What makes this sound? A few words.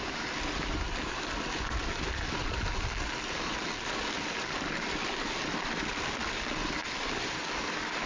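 bicycle tyres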